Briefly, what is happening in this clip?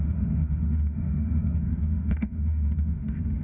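Wind buffeting and road rumble on a GoPro Hero3+ microphone mounted on a moving road bike.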